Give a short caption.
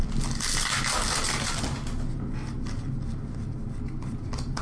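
Upper Deck hockey card pack wrapper being torn open and crinkled by hand, in two stretches.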